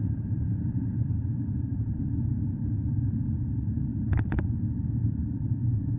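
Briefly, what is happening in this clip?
Car driving along a road: a steady low rumble of engine and tyres, with scattered crackles of wind buffeting the microphone.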